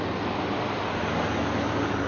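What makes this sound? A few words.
truck engine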